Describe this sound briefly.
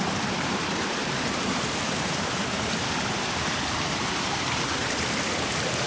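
Small mountain stream rushing and splashing over mossy rocks in little cascades, a steady unbroken rush of water.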